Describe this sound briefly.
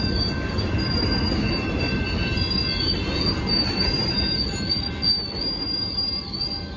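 Freight train of tank cars and covered hoppers rolling past close by, its wheels rumbling on the rails.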